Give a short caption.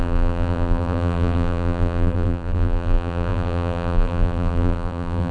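BMW G310 GS's 313 cc single-cylinder engine running at a steady pace while riding, with a steady hum over a low rumble.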